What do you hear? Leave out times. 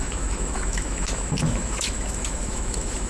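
Two people chewing and biting egg bread toast close to the microphone: soft, scattered mouth clicks and smacks, with two slightly louder low thuds. A faint steady high-pitched whine runs underneath.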